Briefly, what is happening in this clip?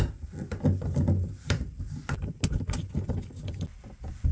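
Scattered metal clicks, taps and knocks of hands and tools working on a Moen bathtub valve stem and refitting its knob.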